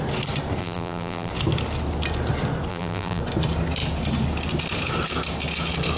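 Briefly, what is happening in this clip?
Scattered light metallic clicks and clinks as a C-clamp valve spring compressor is handled and fitted against a boat engine's cylinder head.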